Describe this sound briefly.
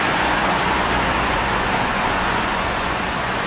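Steady city road traffic noise.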